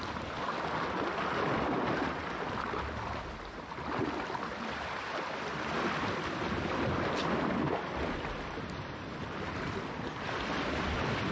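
Sea waves washing against shoreline rocks, swelling and easing every few seconds, with wind buffeting the microphone.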